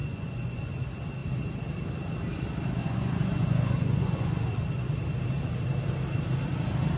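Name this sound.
engine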